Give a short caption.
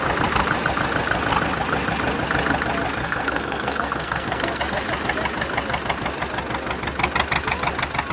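Zetor 25 A tractor's two-cylinder diesel engine running at low speed as the tractor drives past.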